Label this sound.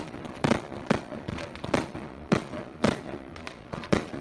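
fireworks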